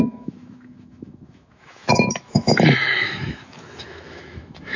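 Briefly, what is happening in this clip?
Cordless rotary hammer in hammer-only mode, its chisel bit hammering rapidly against a seized rear brake drum to drive it off the hub.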